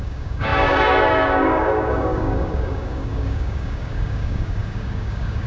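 A distant freight locomotive's air horn sounds one short blast about half a second in, its chord fading away over the next couple of seconds, over a steady low rumble.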